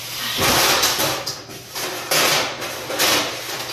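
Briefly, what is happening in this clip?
Someone rummaging through kitchen cabinets.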